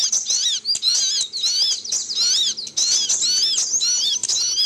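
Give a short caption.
Van Hasselt's sunbird (kolibri ninja) singing.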